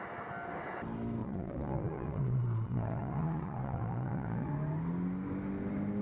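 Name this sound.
car engine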